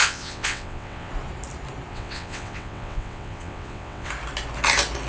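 Crisp fried puri shells cracking as they are poked open and eaten. Two sharp cracks come near the start, then a few lighter clicks, then a longer crunchy burst near the end.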